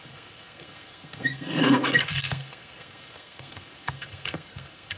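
A Stampin' Up! paper trimmer's blade slider being run down its track, cutting a strip of cardstock: a scraping slide of about a second that ends in a sharp click. Afterwards, faint light taps as the cardstock is handled and set against the trimmer again.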